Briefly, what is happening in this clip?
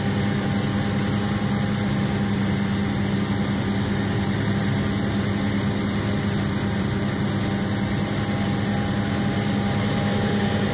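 John Deere 7400 self-propelled forage harvester chopping maize, its diesel engine running at a steady speed with a constant heavy drone and a broad rushing noise over it.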